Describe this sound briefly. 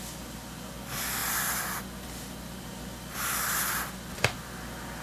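Pencil drawing short horizontal lines on sketchbook paper.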